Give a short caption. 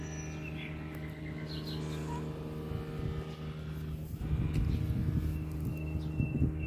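Small birds chirping in short repeated bursts over a steady low hum.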